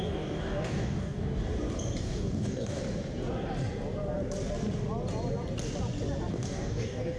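Badminton rackets striking shuttlecocks with sharp cracks about every second, over a steady babble of players' voices echoing in a large gym.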